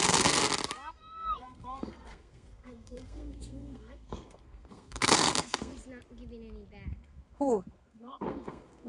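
A consumer ground firework going off in three loud rushing bursts of about a second each: one at the start, one around the middle and one near the end. Children's voices come in between.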